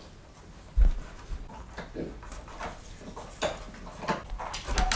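Soft clicks, taps and rustles of hands working a small plastic part into the front loop of a bicycle helmet, with a dull low bump about half a second in and a few more near the end.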